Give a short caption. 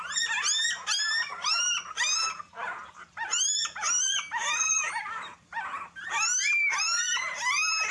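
A litter of young puppies whining and crying together: many overlapping high-pitched cries that rise and fall, swelling into louder bursts of crying several times. It is the crying of hungry pups wanting milk.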